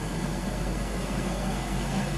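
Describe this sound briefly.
Small handheld drill running against windshield glass, drilling stop holes just ahead of the legs of a star chip to keep the cracks from spreading. The steady hum breaks off briefly several times, with a click at each break.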